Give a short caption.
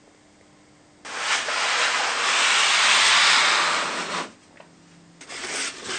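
Handling of a cardboard toy box and its plastic packaging.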